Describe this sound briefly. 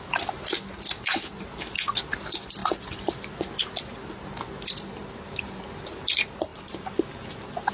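Close-miked chewing of soft, fatty braised pork belly: wet mouth clicks and smacks coming irregularly.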